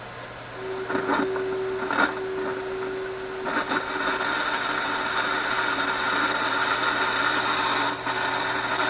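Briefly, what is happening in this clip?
Philips 922 tube radio's speaker sounding a steady test tone of about 400 Hz over a low mains hum.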